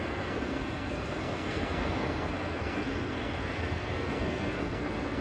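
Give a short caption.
Freight train's cars rolling past at steady speed: a continuous rumble with wheels clicking over the rails.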